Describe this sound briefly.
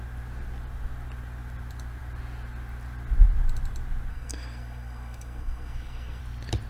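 Computer mouse and keyboard clicks during desk work.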